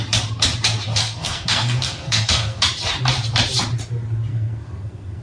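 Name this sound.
dog claws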